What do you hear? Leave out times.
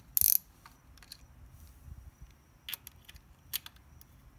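A hand ratchet clicking in short quick runs as a Torx bit backs out small screws, coming in three spells with pauses between.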